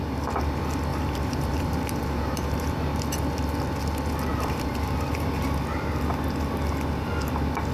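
A spoon beating thick gram-flour batter in a glass bowl: a steady wet stirring sound with a few light clicks of the spoon against the glass, over a constant low hum.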